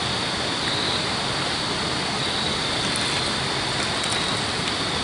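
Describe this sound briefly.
Steady rush of river water.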